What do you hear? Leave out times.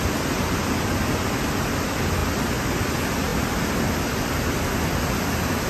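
Waterfall and mountain torrent rushing through a narrow rock gorge: a loud, steady rush of water.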